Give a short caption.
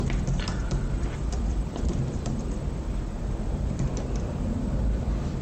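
Typing on a computer keyboard.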